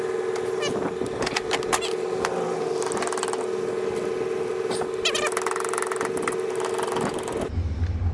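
Fast-forwarded sound of an old carburetor being taken apart with a screwdriver: many quick clicks and clinks of tool on metal parts over a steady raised hum, with a few brief squeaky sped-up voice glides. Normal-speed outdoor sound returns near the end.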